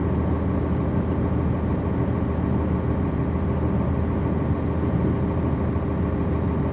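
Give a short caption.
The Cummins ISC inline-six diesel of a 1999 NovaBus RTS transit bus, heard from inside the bus, running at a steady, unchanging pitch.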